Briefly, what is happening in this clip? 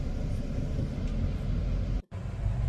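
Double-decker bus running on the road, heard from the upper deck: a steady low rumble of engine and road noise.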